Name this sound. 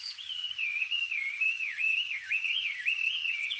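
hwamei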